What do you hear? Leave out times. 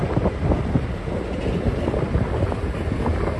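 Passenger cars of a train rolling past at close range, their steel wheels clicking and clattering irregularly on the rails, with wind buffeting the microphone.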